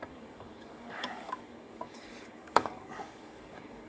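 Light clicks and knocks of a steel square and pine timber being handled on a workbench, with a brief scrape about a second in and one sharper knock a little under three seconds in.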